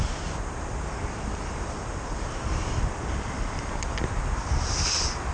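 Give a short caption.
Wind buffeting the camera's microphone, a steady low rumble, with a few sharp clicks late on.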